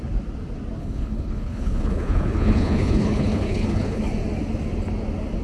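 A small box truck drives past close by, its engine hum swelling to a peak about two and a half seconds in and then easing off.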